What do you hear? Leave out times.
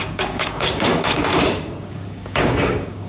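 Kitchen clatter of metal on metal.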